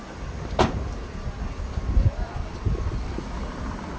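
Street ambience: a steady low rumble with faint voices of passers-by, and one sharp knock about a second in.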